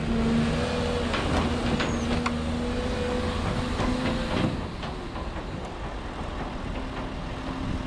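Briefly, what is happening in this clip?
Volvo EC220 tracked excavator working: its diesel engine and hydraulics run steadily under load, with several held tones that rise and fall slightly as the boom and bucket move. Occasional sharp knocks and scrapes come through over it.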